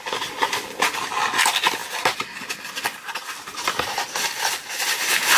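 A small black cardboard box being handled and opened by hand: scattered taps, scrapes and rustles of card and packing, with a louder rustle near the end.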